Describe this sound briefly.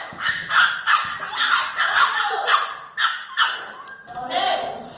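Two pinschers, a puppy and a larger dog, barking and yapping angrily at each other in rapid, overlapping volleys.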